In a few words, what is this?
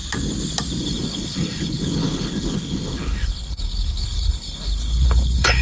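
coffee grinder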